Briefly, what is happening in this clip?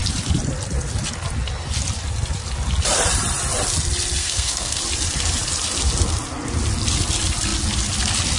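Water from a garden hose, first running near a plastic bucket.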